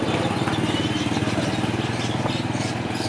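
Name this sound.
motorcycle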